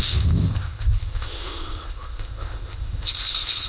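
Wind buffeting the camera microphone with a continuous low rumble, mixed with footsteps on dirt and straw as the camera is carried along. A high, rapid chirring trill sounds briefly near the start and again near the end.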